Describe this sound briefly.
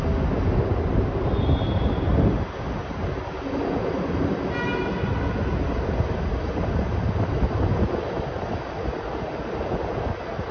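Steady, loud rumble of road traffic and a moving vehicle inside a road tunnel, echoing off the concrete walls.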